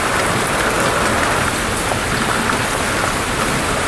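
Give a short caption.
Steady rain falling, an even hiss with a few sharp single ticks scattered through it.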